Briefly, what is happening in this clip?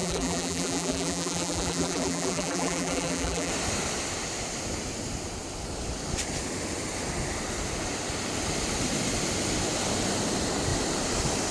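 Ocean surf.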